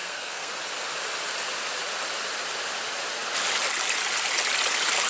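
Forest stream rushing with a steady water noise. It cuts in suddenly and grows louder about three seconds in.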